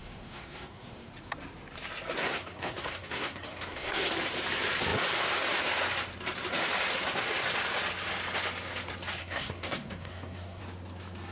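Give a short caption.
Plastic packaging film rustling and crinkling as a Bosch BT 350 telescopic pole is unwrapped and handled.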